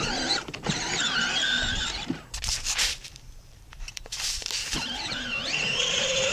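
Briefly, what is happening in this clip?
Battery-powered Power Wheels toy ATV driving over bumpy dirt: its electric drive whines and squeals while the plastic wheels and body rattle and scrape, with frequent clicks and knocks throughout.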